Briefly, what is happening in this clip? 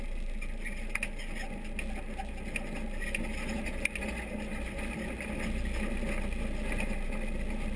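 Vintage dirt-track stock car's engine and running noise heard from inside the cockpit as it drives laps, a steady loud rumble.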